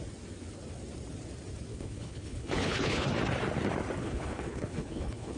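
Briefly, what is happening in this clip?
Rain falling steadily with low rumbling thunder.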